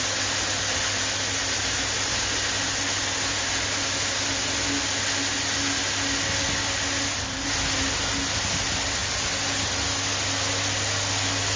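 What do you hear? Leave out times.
RoboWash LK101KP touchless automatic car wash running.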